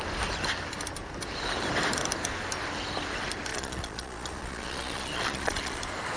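Shimano Stella SW 14000 spinning reel being cranked against a hooked fish, with rustle of the angler's sleeve and wind on the microphone, and scattered small clicks. A faint, steady low hum runs underneath.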